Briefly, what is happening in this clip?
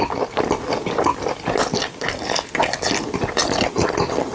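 Close-miked eating sounds: crisp crunching bites and chewing of battered fried pork (tangsuyuk) topped with cheese, in a dense, irregular run of sharp crackles.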